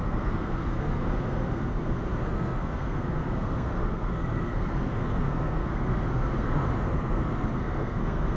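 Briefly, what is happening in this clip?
Steady road and engine noise inside a car cabin cruising at about 60 mph on a highway.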